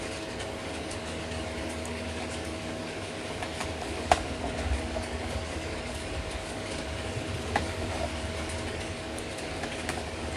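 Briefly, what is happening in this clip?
Electric fan running steadily at full blast, a constant hum with a few sharp clicks over it from a small screwdriver undoing the screws on the underside of a plastic laptop case.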